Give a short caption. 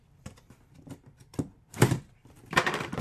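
A white cardboard box being handled and its lid lifted open: irregular knocks and thumps of cardboard, with scraping and rustling in between.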